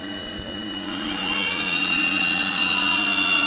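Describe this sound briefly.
Hydraulic pump of a radio-controlled Hitachi Zaxis 870 model excavator humming steadily.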